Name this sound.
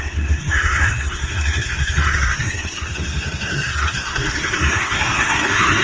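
vehicle engine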